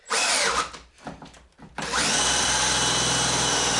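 Power drill driving an Irwin Blue Groove Power auger bit into timber. It runs in two short bursts, then runs steadily and loudly from about halfway through as the bit bores toward the nails driven into the wood.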